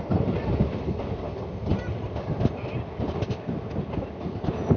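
Passenger coaches rolling past close by, their steel wheels clattering over rail joints in an irregular run of knocks over a steady rumble.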